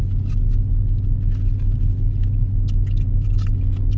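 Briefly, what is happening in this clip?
Steady low drone of a car's engine idling, heard inside the cabin, with faint clicks and smacks of a man chewing a burger scattered through it.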